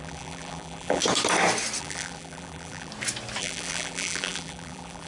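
Metal clinks and scrapes of a small screwdriver against a brake caliper as a rubber seal is pressed into place around the piston bore. A sharp knock at the start, the loudest cluster of clinks about a second in, then a few light ticks.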